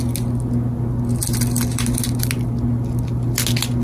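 Plastic bags of square resin diamond-painting drills being handled, giving short crinkles and rustles in a couple of bunches, around the middle and near the end, over a steady low hum.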